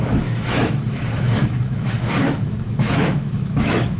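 Bedding rustling as a duvet-covered comforter is tucked in along the side of a mattress: a series of soft fabric swishes.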